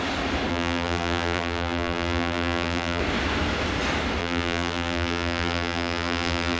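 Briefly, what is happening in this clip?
Freight train of hopper wagons rolling past on the rails.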